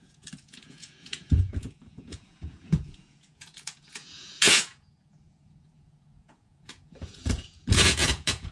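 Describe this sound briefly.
Packing tape being pulled off a tape gun onto a cardboard box.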